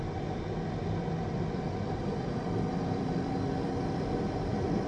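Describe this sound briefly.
A Garrett TPE331 turboprop engine on a Swearingen Merlin IIIB starting up, heard from inside the cockpit. Its whine and rumble climb steadily in pitch and loudness as the engine spools up.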